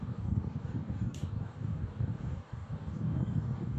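Low, uneven rumble of moving air on the microphone, with one short click about one and a half seconds in.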